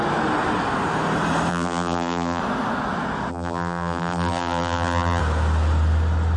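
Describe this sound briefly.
Road traffic: cars driving along a street, a steady rush of tyre and engine noise.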